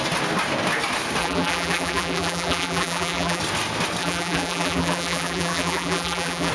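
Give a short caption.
Coin-operated top-loading washing machine running out of balance, banging and rattling in a fast, continuous clatter over a low motor hum as the cabinet shakes and walks across the floor.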